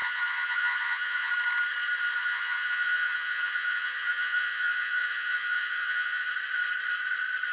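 Granular time-stretched texture from HourGlass: a recording of plastic on a wooden toy, replayed as about 39 overlapping fragments a second, smeared into a smooth, continuous whir with a steady high ring. The fragments are being lengthened, which smooths the sound further.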